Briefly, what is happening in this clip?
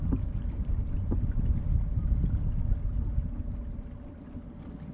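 Wind buffeting the microphone of a sailing kayak, with small water slaps and splashes against the hull.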